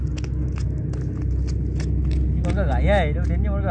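An engine runs steadily with a low hum, and scattered light clicks sound over it. From about two-thirds of the way in, a voice wavers up and down in pitch.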